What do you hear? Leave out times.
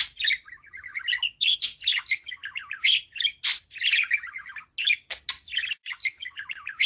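Male budgerigar warbling: a long, near-continuous chatter of rapid chirps, squeaks and sharp clicks, broken only by short pauses.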